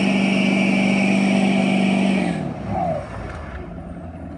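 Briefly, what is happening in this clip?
Ford pickup truck's engine revving under load as it pulls a stuck boat up a muddy bank by chain.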